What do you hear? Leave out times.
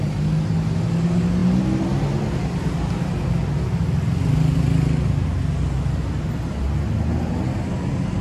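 Road traffic on a city street: motor vehicle engines running continuously.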